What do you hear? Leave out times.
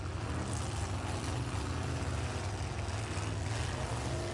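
Several demolition derby cars' engines running loud together, revs repeatedly climbing and dropping as the drivers accelerate and back off, over a constant heavy engine drone.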